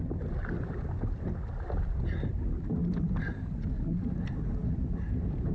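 Wind rushing over the microphone and sea water lapping against a jetski hull, a steady low rumble with a few small knocks and splashes.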